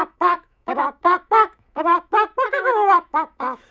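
Chicken clucking and squawking in a quick run of short calls, about three or four a second, with a brief pause near the end.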